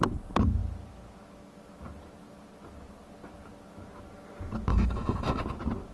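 Two sharp knocks close together as the camera is handled, then low room tone with a faint steady hum. Near the end there is a burst of low rumbling movement noise with small clicks.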